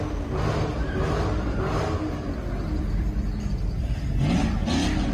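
Several car engines running in slow street traffic, with one engine revving up, its pitch rising, a little over four seconds in.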